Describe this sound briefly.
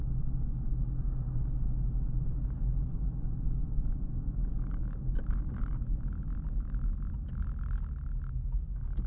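Car engine and tyre noise heard from inside the cabin while driving: a steady low rumble, with stretches of road hiss and a few brief knocks.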